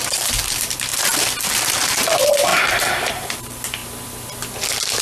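Irregular clicking and rustling of a wrapped scrapbook paper kit being handled, with a short low tone about two seconds in.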